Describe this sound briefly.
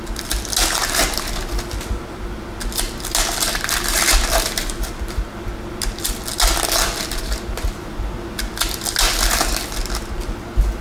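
Foil trading-card pack wrappers crinkling and tearing as packs are opened, with the clicks and slaps of cards being handled and stacked.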